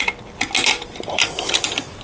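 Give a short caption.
Irregular metallic clinks and clicks of small hardware being handled and fitted: hex bolts going through conduit straps and a saw blade, metal tapping on metal.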